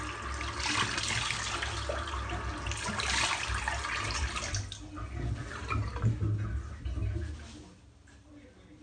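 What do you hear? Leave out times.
Bathroom tap running into a sink, with irregular splashes as water is scooped up and rinsed off the face.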